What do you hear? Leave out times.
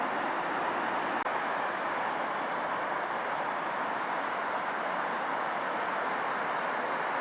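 Steady roar of breaking surf on a rough sea, an even wash of noise without pause.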